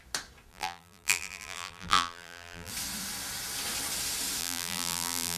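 A few sharp clicks and knocks of small objects handled at a bathroom sink, then the tap is turned on about three seconds in and runs with a steady hiss.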